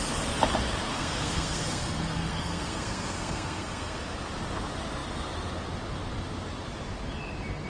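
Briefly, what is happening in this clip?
Steady city road traffic with one vehicle passing close by.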